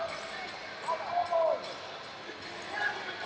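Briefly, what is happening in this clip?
Voices of coaches and spectators calling out, echoing in a large arena during a wrestling bout.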